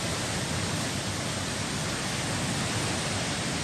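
Steady, loud rushing noise of a torrential downpour and rushing floodwater.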